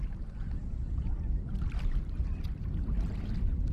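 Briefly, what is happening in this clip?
Steady low rumble of wind on the microphone, with water washing at the rocks of a seashore.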